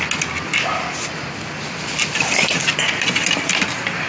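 Shiba Inu moving about on a wooden deck and nosing a chenille mat: scattered light clicks and scuffs, the sharpest a little under two and a half seconds in.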